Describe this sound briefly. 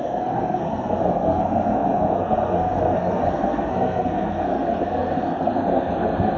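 Water rushing from a sheared-off fire hydrant, a continuous heavy torrent with spray splattering down.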